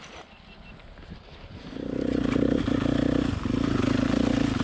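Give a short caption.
Dirt bike engine running under way, heard close from the rider's own bike.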